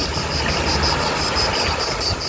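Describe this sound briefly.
A steady insect chorus that pulses evenly at a high pitch.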